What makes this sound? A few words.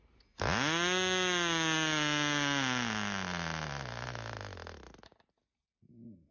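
model engine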